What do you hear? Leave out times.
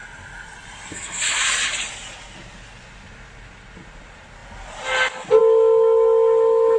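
Car horn: a brief tap.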